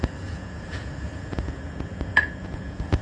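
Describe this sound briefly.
Oil ticking and popping in a heating stainless steel frying pan, irregular sharp clicks over a steady hum.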